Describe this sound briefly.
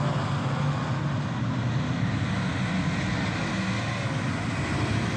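A field of dirt late model race cars at racing speed just after the green flag, their V8 engines running together in one loud, continuous blend as the pack circles the track.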